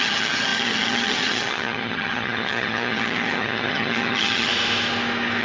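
Wire-gluing machine for staple production running: a steady mechanical hum with a constant low tone under a dense, even whirring noise.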